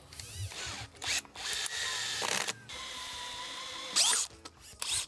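Cordless drill driving screws into wood. The motor whines up and down in short runs, then runs steadily for about two seconds, followed by a few more short runs near the end.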